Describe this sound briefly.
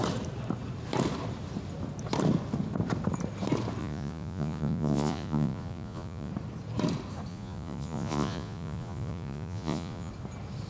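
Tennis rally on a grass court.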